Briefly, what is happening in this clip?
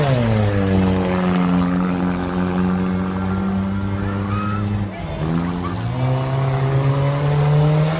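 Stock car engines racing around an oval track, their pitch dropping as they slow for the turns and climbing again as they accelerate out, lap after lap.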